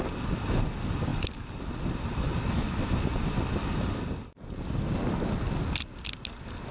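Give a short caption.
Wind buffeting the microphone of a camera mounted on a moving bicycle, a loud, steady low rumble, with road traffic running underneath.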